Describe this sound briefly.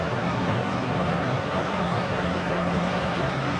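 Peterbilt 379 semi-truck diesel engines running as the trucks roll slowly past.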